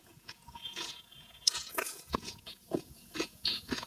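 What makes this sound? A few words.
chewing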